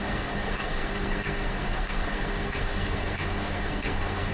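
Panasonic JU-253 Amiga 3.5-inch floppy drive's read head stepping, a faint sharp click about every two-thirds of a second, over a low steady hum. The drive is reading the disk track by track as it loads: the repaired drive is working.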